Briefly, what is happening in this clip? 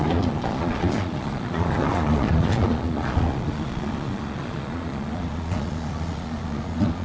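Volvo EC210B crawler excavator's six-cylinder diesel engine running steadily under hydraulic load while its steel bucket scrapes into a pile of broken rock. Stones clatter and tumble in bouts.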